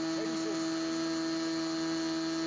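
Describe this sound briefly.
Model airplane engine on a SIG Kadet LT-40 running on the ground at a steady speed during its break-in: a loud, steady, high-pitched drone.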